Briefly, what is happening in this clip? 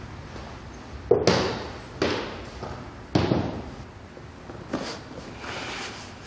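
Footsteps climbing a staircase.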